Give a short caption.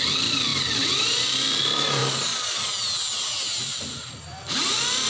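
Corded electric drill running against the fridge's metal body, its pitch wavering as the load changes.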